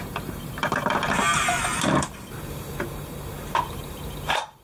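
Clicking of a First Alert safe's keypad buttons being pressed and its lid unlatching, with a brief ring of metal, then a few scattered handling clicks and one sharp click about four and a half seconds in. The sound then cuts out abruptly.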